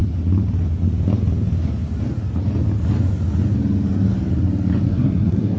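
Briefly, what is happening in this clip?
Several motorcycle engines running as a group of bikes pulls away one after another, a steady deep engine sound that swells and eases as each bike passes.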